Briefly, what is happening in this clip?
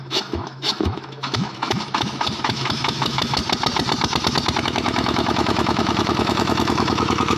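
Hand-cranked 7.5 kVA diesel generator engine starting, its exhaust blowing straight out through a large horn fitted in place of the silencer.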